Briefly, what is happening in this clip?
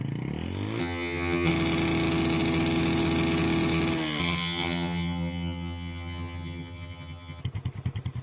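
Bajaj Discover 135's 134 cc single-cylinder, air-cooled four-stroke engine heard at the exhaust, idling and revved over and over.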